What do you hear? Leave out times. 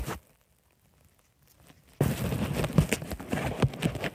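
Adhesive tape being torn and pressed around an earbud right against a cellphone microphone: close, crackly rustling, scraping and tearing noises.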